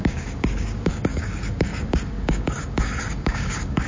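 Stylus tip tapping and clicking on an iPad's glass screen while handwriting words and digits: a quick, irregular run of light clicks, about three a second.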